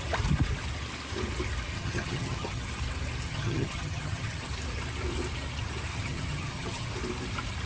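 Water trickling steadily into a fish pond, over a low steady hum, with a dull thump about half a second in.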